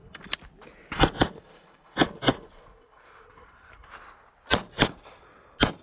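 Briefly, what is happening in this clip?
CZ Shadow 2 pistol firing, about twenty sharp shots that come mostly in quick pairs with short gaps between groups, as the shooter engages targets across a USPSA stage.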